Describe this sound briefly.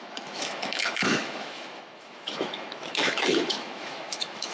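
Small cardboard box being opened by hand: a knife slitting the packing tape and the cardboard flaps scraping and rustling. It comes in about five short bursts.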